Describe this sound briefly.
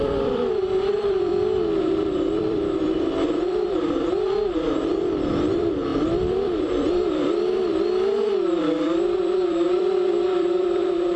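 FPV drone's electric motors and propellers whining.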